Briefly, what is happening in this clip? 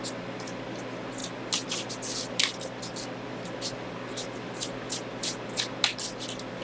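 A deck of tarot cards being shuffled by hand.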